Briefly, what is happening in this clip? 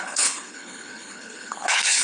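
Ceramic plate and glass bowl clinking and scraping as boiled potato pieces and peas are tipped and pushed from the plate into the bowl: a string of irregular clinks and short scrapes.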